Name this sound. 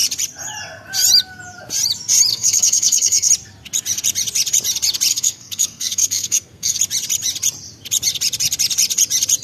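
sunbird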